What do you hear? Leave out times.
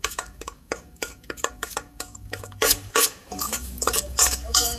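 Metal spoon stirring a thick yogurt-and-spice marinade in a stainless steel bowl, clinking and scraping against the bowl.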